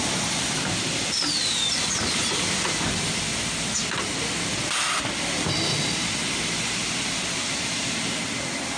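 Small 10-roll toilet paper packaging machine running: a steady mechanical noise with scattered clicks and knocks and a brief squeak about one and a half seconds in. Loud hisses of air from its pneumatic valves come about five seconds in and again near the end.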